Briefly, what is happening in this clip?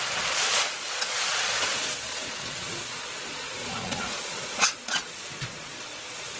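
Leafy greens sizzling in a hot steel wok as they are stir-fried, a steady hiss broken now and then by sharp clacks and scrapes of the spatula against the metal.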